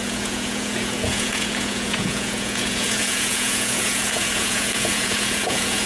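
Sliced mushrooms sizzling in butter in a frying pan, stirred with a metal knife, with scattered light scrapes and clicks. The sizzle grows louder about halfway through as the fresh butter melts into the hot pan.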